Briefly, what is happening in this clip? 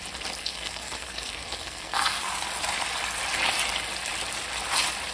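Spicy braised pork ribs simmering and sizzling in a wok.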